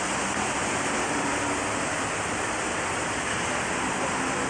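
Steady, loud hiss of steam from the standing steam locomotive 03 1010: an even rushing noise with no rhythm.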